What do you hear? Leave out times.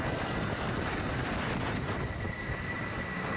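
Onboard sound of a DMAX racing kart's two-stroke engine at race pace, its pitch rising and falling as it accelerates and lifts through corners and down the straight, with wind on the microphone and other karts' engines close by. A steady thin high whine runs under it.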